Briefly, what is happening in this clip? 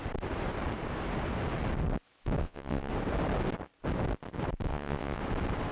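Loud steady rushing hiss on the audio of the FPV flying wing's video feed, the wind rush or radio static of high-speed flight, with no clear motor note.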